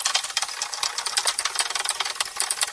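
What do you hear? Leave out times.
Shop press driving a steel bearing race into a BMW E30 differential casing.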